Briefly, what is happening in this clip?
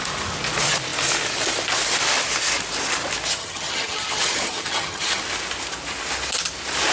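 Thin paper for a stone rubbing crinkling and crackling in irregular small clicks as it is handled and smoothed over the carved stone.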